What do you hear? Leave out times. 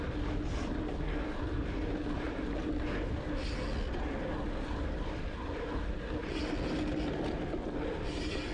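Mountain bike ridden fast along a dirt trail: a steady hum under continuous rumble and rattling, with sharp knocks from the bike over bumps.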